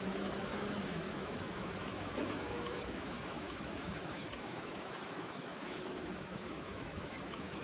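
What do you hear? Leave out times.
Distant diesel freight train running, a low rumble under wind noise.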